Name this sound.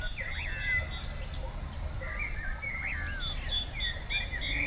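bird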